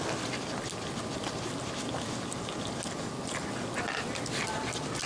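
Raccoons crunching dry dog food kibble: faint scattered crunches and clicks, with a few louder ones near the end.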